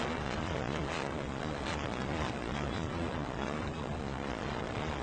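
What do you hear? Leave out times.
Loud, steady rush of wind and rough sea around a fishing boat, with wind buffeting the microphone.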